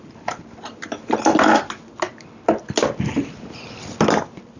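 Clicks and light clatter of small tools and parts being handled and set down on a workbench, with a louder scrape about one and a half seconds in.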